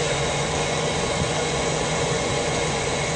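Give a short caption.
Steady hum and hiss of a hair dryer blowing hot air into a drum used as a heating chamber to soften shoe glue.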